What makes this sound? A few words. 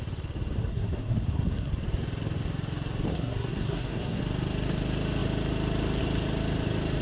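motorcycle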